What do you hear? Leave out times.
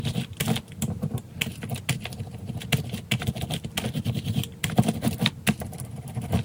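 Small rubber hand roller rolling wet acrylic paint across paper, a faint, dense, irregular clicking.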